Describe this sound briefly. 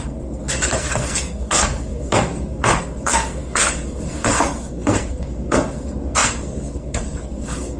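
Plastic dough scraper scraping and tapping on a floured silicone baking mat while folding a soft risen yeast dough.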